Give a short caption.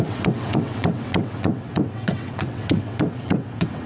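Wooden pestle pounding garlic cloves and red chilies in a wooden mortar.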